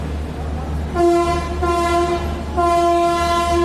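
Locomotive horn sounding from about a second in: two long blasts on one steady pitch, each with a brief dip, over a steady low hum.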